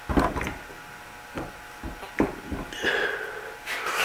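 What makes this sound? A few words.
breathing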